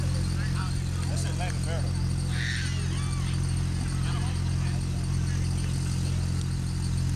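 A steady low-pitched hum with faint distant voices over it. The sound cuts out abruptly for about half a second near the end.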